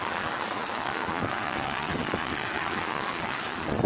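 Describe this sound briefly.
Wind buffeting the microphone of a bike-mounted action camera.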